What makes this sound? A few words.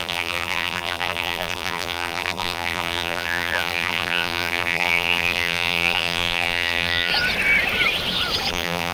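animal calls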